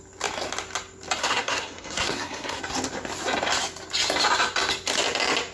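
Action-figure packaging being handled: the plastic blister tray and cardboard crinkle, scrape and tap irregularly. The handling starts about half a second in.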